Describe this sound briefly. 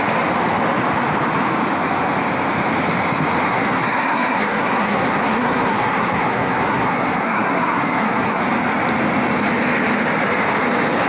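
Steady road traffic noise of cars driving past on a busy road.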